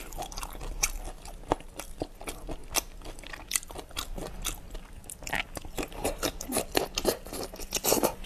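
Close-miked biting and chewing of shell-on seafood coated in chili-oil sauce: dense, irregular crunches and sharp cracks of shell.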